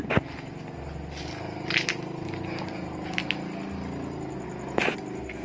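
Scattered sharp clicks and scrapes of a handheld phone being carried, with footsteps, over a steady low hum.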